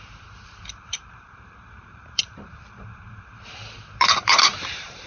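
A few light plastic clicks, then a quick clatter of several sharp knocks a little past four seconds in: a derma roller's plastic handle and drum knocking against its clear plastic storage case.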